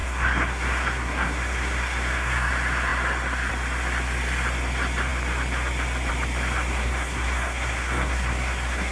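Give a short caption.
Compact soil-vacuum excavator running with a steady drone and a thin high whine while its suction pipe draws loose soil and grit out of a hole, the soil crackling and rattling through the pipe.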